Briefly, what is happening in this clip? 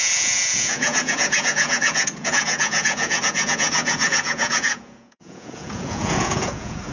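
Sawing and filing to make the life-raft mounting frame fit.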